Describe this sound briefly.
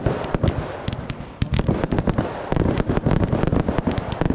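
Fireworks display: shells bursting with bangs and crackling.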